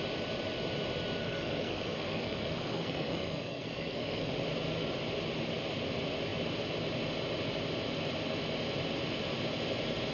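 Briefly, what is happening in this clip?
Steady noise inside the cockpit of an Aero L-39 Albatros jet trainer in flight: the rush of its single turbofan engine and the airflow over the canopy.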